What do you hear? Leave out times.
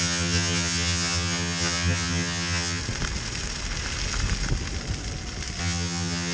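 Tyres of an electric off-road board crackling over a gravel path, with heavy wind rumble on the microphone as it rides along.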